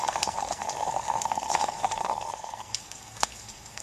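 Bialetti moka pot gurgling and hissing on a small camp stove as the coffee comes through, nearly ready; it fades out about two and a half seconds in, leaving a few faint ticks.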